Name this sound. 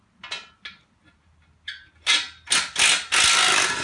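metal parts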